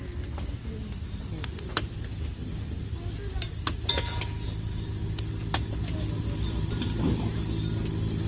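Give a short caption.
Potato fries sizzling in hot oil while a metal utensil clinks against the pan as they are lifted out.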